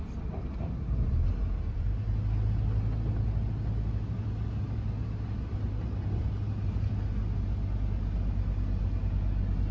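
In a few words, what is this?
vehicle engine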